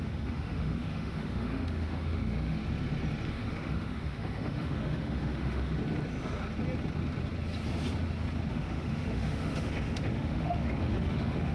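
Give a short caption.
Safari jeep's engine running steadily at low revs, a low, even hum.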